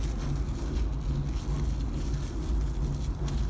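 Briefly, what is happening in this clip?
Plastic cling film crinkling in short, irregular crackles as it is peeled off a cookie-dough log, over a steady low hum.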